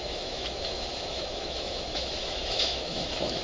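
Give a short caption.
Steady low room hum, the background noise of a lecture room's ventilation or projector, with a few faint clicks.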